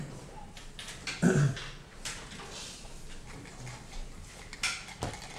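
A few light clicks and knocks of coloured pencils being picked up and set down on a drawing desk, with a brief low sound about one and a half seconds in.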